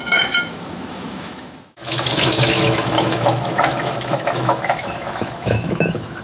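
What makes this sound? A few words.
kitchen tap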